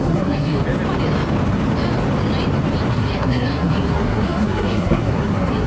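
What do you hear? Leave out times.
Jet airliner engines spooling up, as on a takeoff roll.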